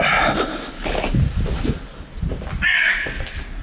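Two short, harsh, caw-like calls about two and a half to three seconds apart. Between them are a few soft knocks and scuffs, like footsteps on concrete rubble during a climb.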